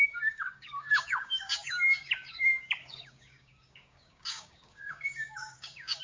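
A bird singing a varied run of short whistles, sliding notes and sharp clicks, in two bursts with a pause of about a second between them, over a faint low hum.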